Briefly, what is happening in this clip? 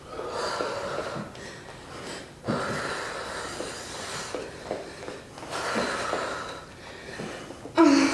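Two people breathing hard through an exercise interval.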